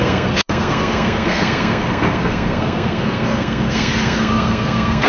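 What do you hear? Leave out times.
Heavy tractor-trailer trucks hauling precast concrete viaduct segments, their diesel engines running with a steady low hum as they pass slowly.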